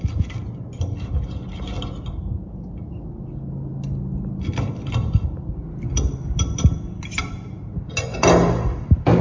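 Kitchenware being handled: scattered clinks, clicks and knocks over a low steady hum, with one louder clatter about eight seconds in.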